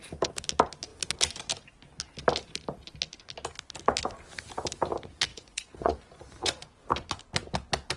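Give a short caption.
Mahjong tiles clacking against one another on a felt mat, in a dense, irregular run of sharp clicks.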